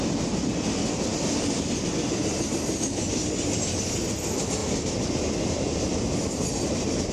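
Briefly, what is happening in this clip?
Freight train's tank cars, boxcars and covered hoppers rolling past close by: a steady, loud noise of steel wheels running on the rails.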